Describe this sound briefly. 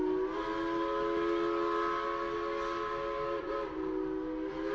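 Steam locomotive's chime whistle blowing a long, held chord over a hiss of steam.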